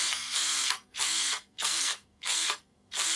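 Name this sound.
impact wrench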